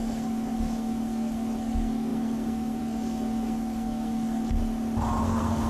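Steady electrical mains hum with a faint click about four seconds in; shortly after, a faint hiss joins as the film's soundtrack starts playing.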